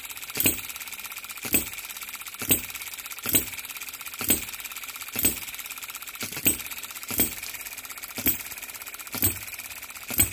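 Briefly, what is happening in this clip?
Baker Ball Top Monitor B01 model hit-and-miss engine, a 3.6 cc single-cylinder four-stroke petrol engine, running light.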